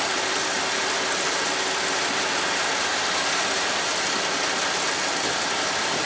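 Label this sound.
combine harvester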